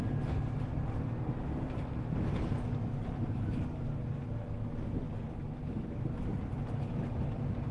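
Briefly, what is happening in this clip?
Scania L94UB city bus's diesel engine running, heard from inside the passenger cabin while the bus drives, with whine from the ZF automatic gearbox and driveline rising and falling.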